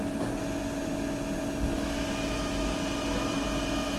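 Traub TNA480 CNC lathe running with a steady hum while its tailstock centre travels back from the workpiece; a higher hiss joins about one and a half seconds in.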